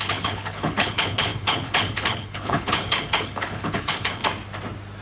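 Typewriter being typed on fast: a rapid, uneven clatter of key strikes, about five a second, over a steady low hum.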